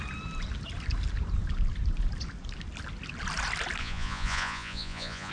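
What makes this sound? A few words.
lake waves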